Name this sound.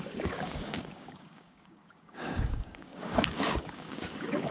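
canoe paddling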